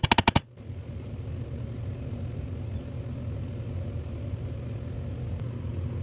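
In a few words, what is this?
hammer and punch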